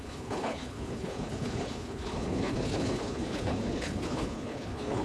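Interior running noise of an Osaka Metro 30000 series subway car moving through the tunnel: a steady rumble of wheels on rail, with a few clicks from the track.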